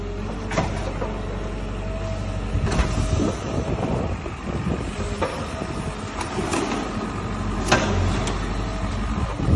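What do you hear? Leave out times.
Demolition excavator's grab tearing into a Plaxton President double-decker bus body, with crunching, tearing metal and scattered loud bangs.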